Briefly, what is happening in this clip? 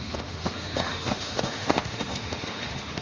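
Quick, irregular footfalls of several runners on a dirt track, a patter of soft short steps over a faint outdoor background.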